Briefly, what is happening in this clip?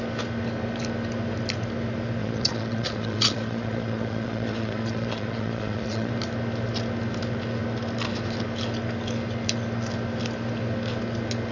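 Close-up eating sounds from two people: scattered crunchy bites and chewing of fried chicken and fries, heard as short clicks and crackles, over a steady low hum.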